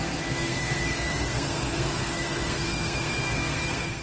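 Steady whooshing machinery noise with a faint high whine and a low hum, stopping abruptly near the end.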